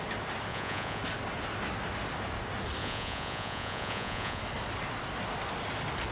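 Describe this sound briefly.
Diesel locomotive engine running with a low steady hum as the locomotive rolls slowly past, over the rolling clatter of a freight train's cars going by on the next track. Now and then a wheel clicks sharply over a rail joint.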